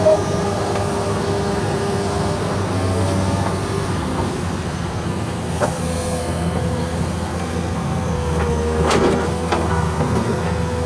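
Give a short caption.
Komatsu PC200 excavator's diesel engine running steadily under load, with a whine that shifts in pitch as the hydraulics work the long-reach arm and bucket.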